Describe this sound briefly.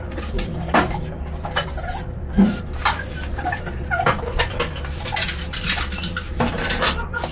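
Dishes and pots clinking and knocking as they are put away into kitchen cupboards: scattered light clatters and clicks, over a steady low hum.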